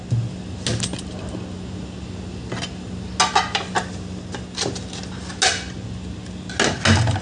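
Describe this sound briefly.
Metal clinks and knocks as the metal cover of a car engine control unit is lifted off and the unit is handled on a hard workbench: several scattered sharp knocks.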